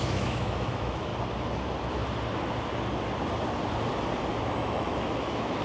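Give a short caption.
City street traffic: a steady hum of cars and engines running at low speed.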